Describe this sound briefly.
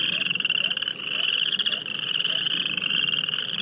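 A dense chorus of frogs calling without pause, many short rising trilled calls overlapping one another.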